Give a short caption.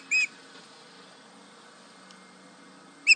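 Ospreys giving alarm calls.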